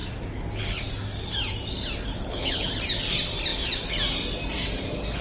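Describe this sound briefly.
Small birds chirping and calling over one another, many quick rising and falling chirps throughout, over a steady low rumble.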